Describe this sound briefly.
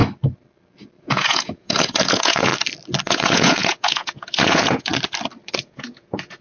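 Foil trading-card pack being torn open and crinkled by hand: a few crackles.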